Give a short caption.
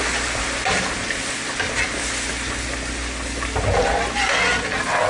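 Coconut cream and water sizzling in a hot cast iron skillet.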